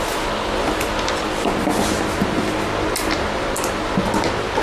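Scattered light metallic clicks and taps as valve cover bolts are handled and pulled out of the engine by hand, a handful of separate ticks a second or so apart, over a steady low hum.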